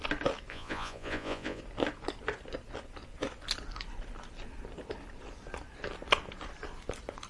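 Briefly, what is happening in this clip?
Close-up chewing and crunching of crispy deep-fried chicken feet, bones and all: a dense, irregular run of sharp crunches and mouth sounds.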